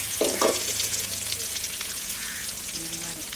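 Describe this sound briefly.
Curry leaves and chopped onions sizzling in hot oil in a metal pot, with a perforated metal skimmer scraping and clinking against the pot as they are stirred.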